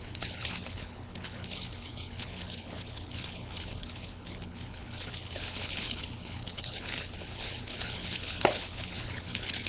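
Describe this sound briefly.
Glossy plastic-coated gift wrap crinkling irregularly as it is folded, creased and pressed flat around a box by hand.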